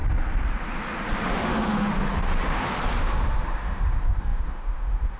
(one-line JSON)
{"title": "Seminary Av:Outlook Av, Oakland, CA, USA - Highway", "date": "2019-10-26 04:00:00", "description": "I sat alongside a bend where cars tend to zip by and recorded their sounds with a Zoom H4n recorder.", "latitude": "37.78", "longitude": "-122.18", "altitude": "44", "timezone": "America/Los_Angeles"}